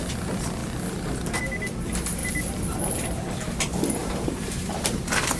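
Press-room background noise: a steady low rumble with scattered clicks and rustles, and two short high beeps about one and a half seconds in.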